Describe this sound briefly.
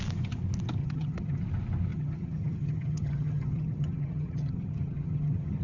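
Steady low rumble of a car driving on a winter road, heard from inside the cabin, with a few faint clicks over it.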